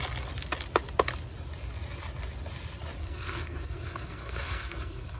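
Small plastic nursery pot of dry potting soil being handled and tipped: three light clicks about half a second in, then a soft rustle of soil and plastic.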